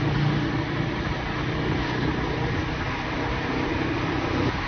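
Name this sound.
motorcycle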